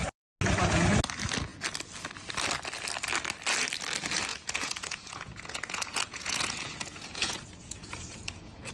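Wrapper crinkling and tearing as it is peeled open by hand, a dense run of quick rustles that thin out and get quieter towards the end.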